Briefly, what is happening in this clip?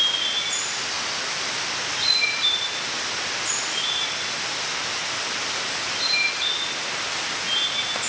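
Cloud forest ambience: a steady hiss.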